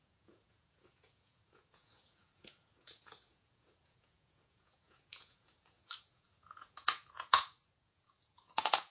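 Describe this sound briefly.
Chewing on a large chunk of hard Akbulak edible chalk.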